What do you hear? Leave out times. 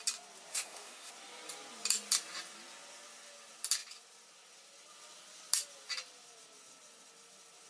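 Aviation tin snips cutting thin sheet metal: a series of sharp metallic snips and clicks at irregular intervals as the jaws bite and close through the sheet.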